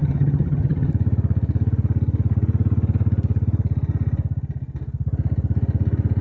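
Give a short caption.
Royal Enfield Bullet 500's single-cylinder engine thumping steadily under way, heard from on the bike.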